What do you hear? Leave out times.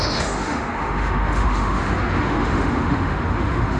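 A small songbird singing short chirps and a quick trill, over a steady low background noise.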